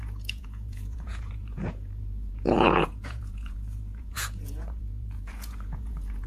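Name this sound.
dog burp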